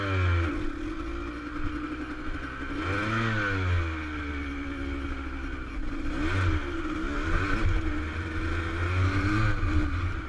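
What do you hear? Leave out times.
A dirt bike engine revving hard and falling back several times as it climbs a rough, rocky trail.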